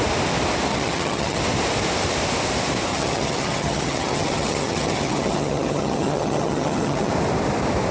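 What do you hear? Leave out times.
Ocean surf: waves breaking along a sandy beach, a steady rushing wash of water.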